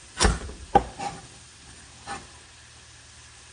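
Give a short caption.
Chef's knife chopping a carrot on a plastic cutting board.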